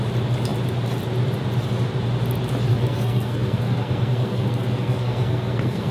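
Steady low hum of kitchen machinery, with a faint knife tap on a plastic cutting board about five and a half seconds in.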